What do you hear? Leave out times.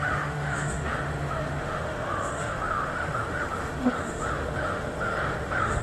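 Outdoor birds calling around a backyard feeder.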